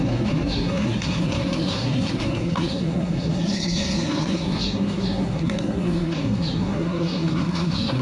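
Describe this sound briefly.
Two cats, an adult and a kitten, crunching dry kibble from plastic bowls: a continuous run of small crunches and clicks, over a faint steady hum.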